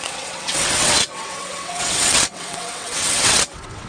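Cordless drill driving self-drilling screws into thin steel C-section three times in quick succession. Each drive grows louder as the screw's tip cuts through the steel, then ends abruptly with a sharp peak as the screw seats.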